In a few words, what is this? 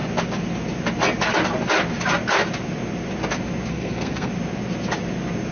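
circular saw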